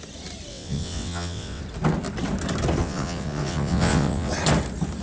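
Pedal-powered monorail car running along its steel rail: the pedal drive and wheels rattle and click continuously, with a few sharper clacks about two and four seconds in.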